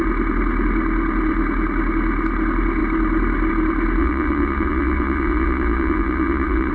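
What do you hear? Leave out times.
Honda CB500F's parallel-twin engine running at a steady pace, its pitch unchanging, with no gear changes or revving.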